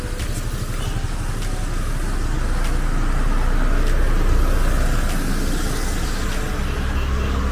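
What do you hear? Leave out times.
Road traffic: motor vehicles passing close by.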